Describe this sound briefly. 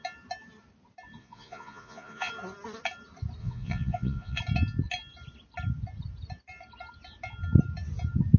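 Bells on grazing cows clinking irregularly as the cows move and feed.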